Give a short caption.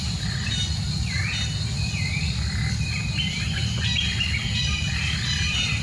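Forest ambience: many short bird chirps throughout, over a steady low rumble and a thin, steady high insect drone.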